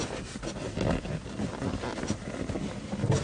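Handling noise inside a car: rustling and a few scattered clicks and knocks as a hand moves over the back seat, the loudest knock about three seconds in.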